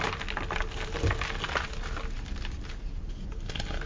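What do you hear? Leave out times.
Hands crushing and crumbling blocks of gym chalk into a tub of chalk powder: a continuous stream of irregular dry crunches and crackles, with a few sharper, louder cracks.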